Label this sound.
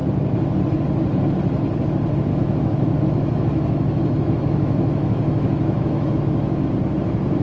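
truck engine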